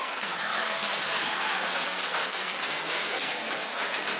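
Audience applauding: a dense, steady patter of many hands clapping, with some voices in the crowd.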